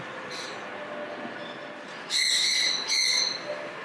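A bird calling twice, two short high-pitched calls a little under a second apart, loud over a steady background hum.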